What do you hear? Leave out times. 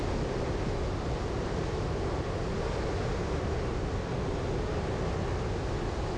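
Chevrolet Colorado ZR2 Bison pickup driving steadily over soft beach sand: a steady low rumble of engine and tyres.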